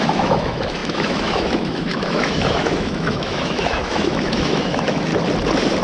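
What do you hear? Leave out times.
Seawater sloshing and splashing against a surfboard and its nose-mounted camera, with wind buffeting the microphone.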